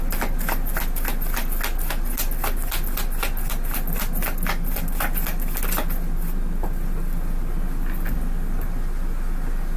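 A tarot deck being shuffled by hand: a quick, even run of card slaps, about four a second, for some six seconds, then only a few scattered ones.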